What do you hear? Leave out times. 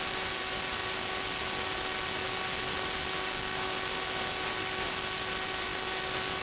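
Steady static hiss with a constant electrical hum, unchanging throughout: the noise on the audio channel of an analog FPV video recording.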